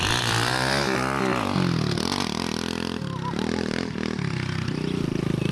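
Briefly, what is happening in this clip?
Kawasaki KLX110L pit bike's small single-cylinder four-stroke engine being ridden hard.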